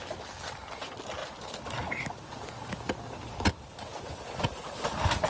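Handling noise as brake pads are worked into a motorcycle's rear brake caliper: scraping and rustling with a few sharp metallic clicks and knocks, the loudest just under three and a half seconds in.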